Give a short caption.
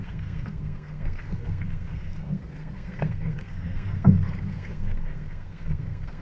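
Canoe paddle strokes splashing close by, with water slapping against the boat hull, over a steady low rumble of wind on the microphone.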